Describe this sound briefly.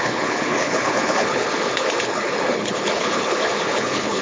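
Rapid back-and-forth scraping of a flat metal tool over a stack of lead-acid battery plates as they are cleaned. It is a steady rasping, with a low hum underneath.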